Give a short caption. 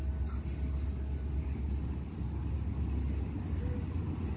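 Passenger train pulling into a station behind a ZCU-30 diesel-electric locomotive.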